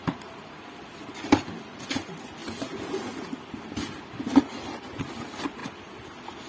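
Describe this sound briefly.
Handling noises of a zippered fabric lunch bag: scattered taps, knocks and rustles as it is turned over and set down on a cardboard box.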